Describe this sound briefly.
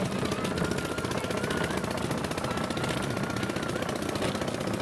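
Bamboo train (norry) running along the rails: a loud, rapid, continuous clattering rattle of the wheels and platform on the track, with its small engine running underneath.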